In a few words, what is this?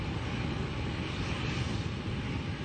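jet engine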